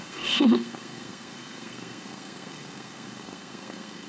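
Young kitten purring steadily and softly. About half a second in there is one brief, louder sound, and a faint click near the end.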